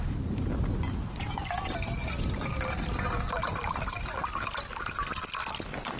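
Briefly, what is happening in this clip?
Water heating in a metal mug on a Bushbox wood-burning pocket stove. It hisses and simmers.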